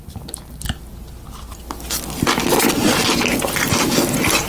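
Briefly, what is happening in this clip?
Close-miked eating sounds: chewing and crunching fried chicken in a soft bread bun.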